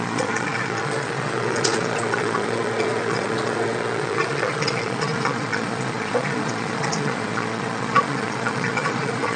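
Water trickling from a bathroom sink faucet, with scattered drips and small splashes in the basin.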